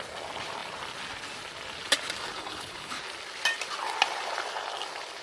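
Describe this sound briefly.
Fish and vegetable curry sizzling in a large metal pot while being stirred with a metal spatula, the spatula clicking against the pot a few times.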